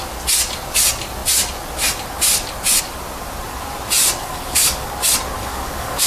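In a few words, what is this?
spray can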